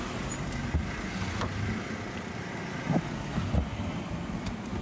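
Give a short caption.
Car engine and road noise heard from inside the cabin while driving slowly, with scattered knocks and rattles.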